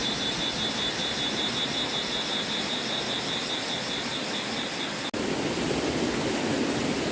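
An insect chirring in rapid, even high-pitched pulses over a steady hiss, cutting off abruptly about five seconds in. A steady rushing noise follows.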